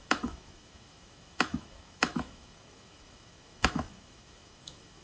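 Four sharp clicks of a computer mouse button, each a quick press-and-release, spaced irregularly over about four seconds, the last the loudest, with a faint tick just after.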